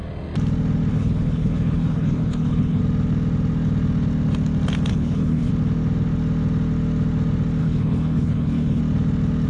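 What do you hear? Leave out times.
Yamaha Bravo 250cc two-stroke snowmobile engine running.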